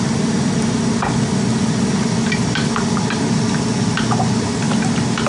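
Air fryer running with a steady fan hum, with scattered light clicks and taps of a small bowl and utensils being handled at the counter.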